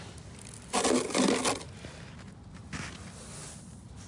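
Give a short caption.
Snow crunching and scraping under a gloved hand and a toy car being pushed through it.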